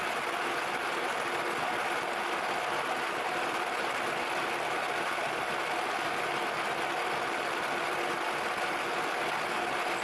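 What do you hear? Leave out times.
Metal lathe running steadily with a hum of several steady tones, its chuck spinning a twist drill as a hand-held metal sprocket is fed onto the bit to drill a hole.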